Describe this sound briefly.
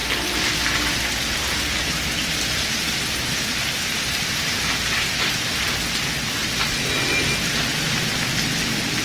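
Steady rain, an even hiss of rain falling.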